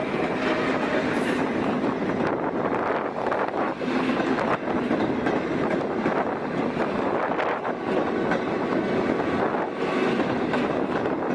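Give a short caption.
Diesel locomotive horn sounding two held blasts of one steady pitch.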